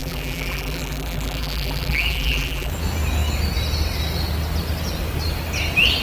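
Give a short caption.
Songbirds singing and calling, a few calls louder than the rest, over a faint low rumble.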